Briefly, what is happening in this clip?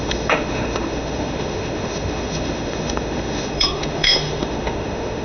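Scattered light metallic clicks and clinks as bolts are threaded by hand into a water pump pulley.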